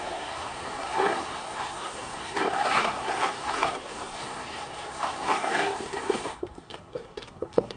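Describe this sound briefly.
Garden hose spray nozzle hissing as water spatters onto a muddy RC truck's chassis.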